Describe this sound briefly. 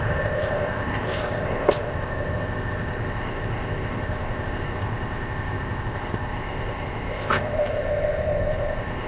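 Steady faint electrical hum.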